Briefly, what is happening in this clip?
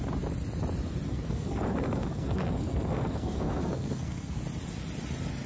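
Walk-behind power trowels ('helicopters') with small petrol engines running steadily, their rotating blades floating and finishing a concrete slab.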